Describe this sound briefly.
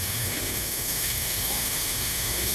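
Beef steaks sizzling in avocado oil in a hot frying pan and a ridged cast-iron grill pan.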